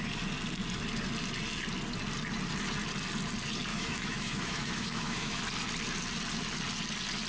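Floured round steak sizzling in a cast-iron skillet of hot oil as the pieces are laid in: a steady, crackling fry. The pan holds far more oil than the tablespoon the recipe calls for.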